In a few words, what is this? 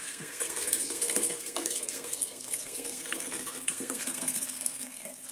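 liquid pouring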